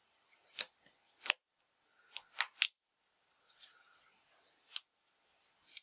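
Small sharp clicks and taps, about nine at irregular spacing, from handling laser-cut wooden printer parts and small M3 bolts and nuts on a tabletop.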